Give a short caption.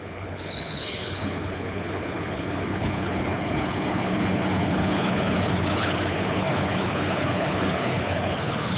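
Electric locomotive hauling a passenger train past at close range.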